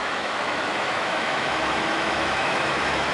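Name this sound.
diesel train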